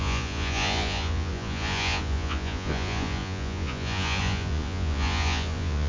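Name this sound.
pet brush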